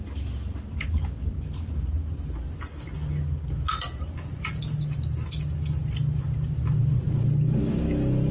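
Close-up eating sounds of someone chewing and swallowing seafood noodle soup, with a run of sharp clicks and taps about three and a half to five and a half seconds in as a wooden spoon is set down on a ceramic plate and wooden chopsticks are handled.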